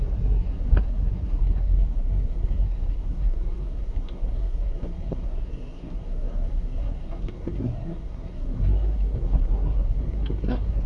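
Car driving on a winding mountain road, heard from inside the cabin: a steady low rumble of tyres and engine with a few light clicks and rattles now and then.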